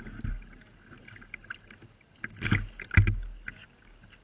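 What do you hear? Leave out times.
Kayaks being paddled on a river, heard from just above the waterline at a plastic kayak's bow: water rushing and slapping against the hull, with irregular paddle splashes and knocks.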